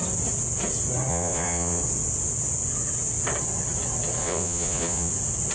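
A few sharp, short clicks and rattles of wires and connectors being handled inside an air conditioner's electrical control panel, over a steady high hiss and a low rumble.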